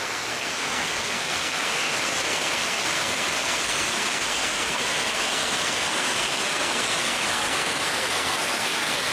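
Steady rushing of falling water from the 19 m cave waterfall on the Metuje river, growing gradually louder as it comes nearer.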